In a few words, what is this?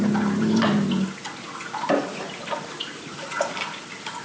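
cat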